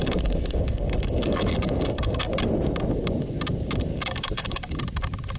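Wind buffeting the microphone of a camera on a bungee jumper hanging upside down on the cord, a dense low rumble with many irregular sharp clicks and rattles over it.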